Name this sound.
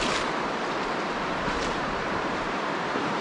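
wading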